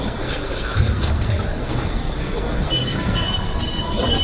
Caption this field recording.
Walking through the station, From the station hall to platform